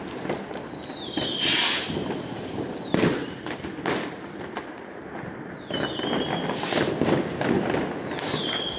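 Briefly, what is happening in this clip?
New Year's Eve fireworks and firecrackers: many scattered bangs and pops over a steady crackle.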